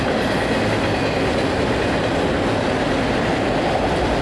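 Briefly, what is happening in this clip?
Autorack freight cars rolling past, a steady loud rumble and rattle of wheels on rail.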